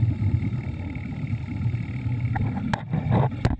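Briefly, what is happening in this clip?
Underwater scooter's motor and propeller running with a steady low hum, heard underwater.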